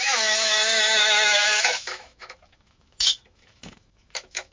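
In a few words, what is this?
power tool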